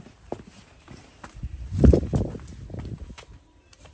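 Footsteps and light knocks as a child moves about a paved patio among wicker garden chairs, with a louder low thump and rustle about two seconds in.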